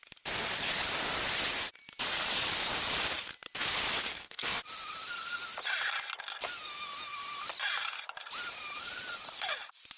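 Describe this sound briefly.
A string of separate bursts of power-tool work on 1-inch square steel tubing: an angle grinder with a flap disc grinding the steel.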